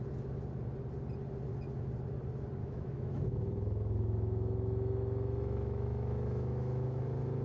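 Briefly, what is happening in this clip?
1978 GMC Suburban's stock 350 V8 with dual glasspack mufflers running while the truck is driven, a steady low exhaust drone.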